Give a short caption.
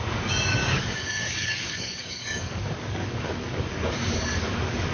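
Loaded coal train's hopper cars rolling past: a steady rumble of steel wheels on rail.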